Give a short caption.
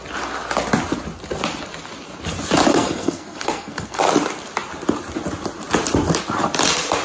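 Cardboard packaging being handled and pulled apart by hand: irregular rustling and scraping of cardboard with scattered knocks of the box.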